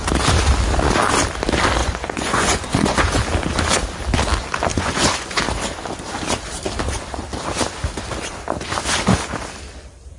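Footsteps of a person walking over snow, sand and gravel, a step roughly every second, each a short crunch.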